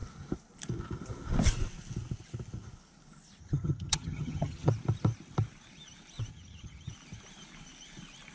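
Handling knocks and thumps from a baitcasting rod and reel being worked in a small wooden boat while a topwater lure is retrieved: a heavy thump about a second in, then a quick run of low knocks with a sharp click around the middle.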